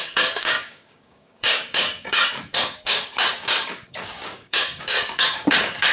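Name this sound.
hand tool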